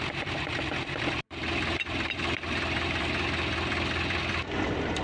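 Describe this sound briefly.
Engine running steadily with a low, even hum.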